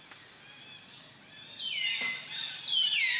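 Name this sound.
animal call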